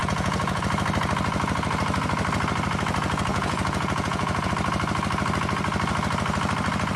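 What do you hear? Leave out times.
Kubota two-wheel walking tractor's single-cylinder diesel engine running steadily under load as it ploughs through paddy mud, with a rapid, even knocking beat.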